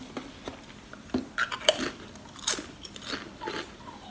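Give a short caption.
A person chewing a Pringles potato crisp.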